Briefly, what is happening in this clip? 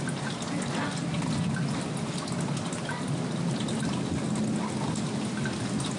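Steady light rain with many small drops dripping and ticking.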